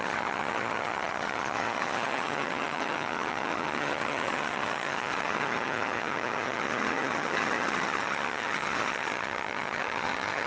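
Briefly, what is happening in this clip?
City road traffic: cars passing in a steady wash of tyre and engine noise.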